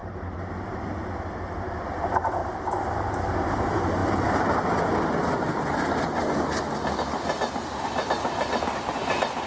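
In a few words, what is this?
train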